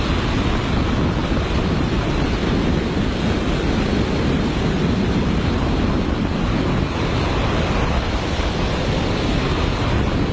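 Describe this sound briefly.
Loud, steady rush of wind over the camera's microphone during a high-speed wingsuit flight.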